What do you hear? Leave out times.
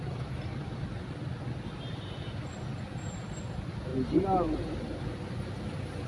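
Steady low engine and road rumble heard from inside a slowly moving vehicle.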